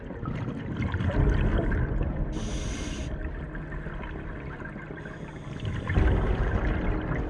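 Scuba diver breathing underwater, heard through the camera housing: exhaled bubbles rumble in two surges, about a second in and again about six seconds in.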